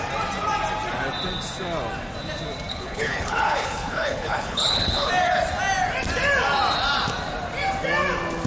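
Wrestling-hall din: wrestling shoes squeaking on the mats in many short chirps, under untranscribed voices of coaches and spectators, with one sharp thump about six seconds in.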